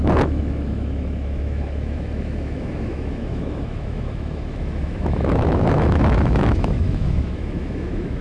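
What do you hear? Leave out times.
Motorcycle engine running as the bike rides up a rough hill track.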